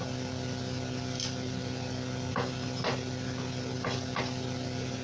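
Kitchen knife shaving the peel off a raw taro corm in quick strokes: about five short, sharp scraping ticks spread through, over a faint steady hum.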